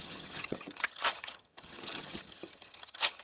Sound effects > Natural elements and explosions
Moving woody gravel by hand (XY)
Subject : Moving some wood bark rubble into a pile in-front of the microphone. Date YMD : 2025 04 22 Location : Gergueil France. Hardware : Tascam FR-AV2, Rode NT5 Weather : Processing : Trimmed and Normalized in Audacity.
2025, dust, FR-AV2, grabbing, hand, handheled, indoor, NT5, Rode, rubble, Tasam, wood, wood-bark, XY